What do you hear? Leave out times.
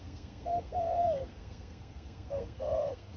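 Spotted doves cooing.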